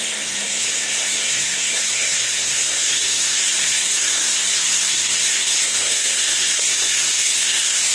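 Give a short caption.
Zip-line trolley running down the steel cable: a steady hiss that grows steadily louder as the rider approaches, with a faint whine that slowly falls in pitch.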